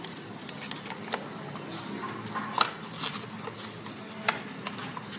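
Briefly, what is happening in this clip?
Sheet of paper being folded by hand: soft rustles and crinkles with scattered sharp ticks as creases are pressed.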